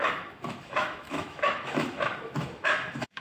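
Hands kneading a soft ball of maida dough, squeezing and slapping it in a quick, uneven run of wet squelches, about three a second.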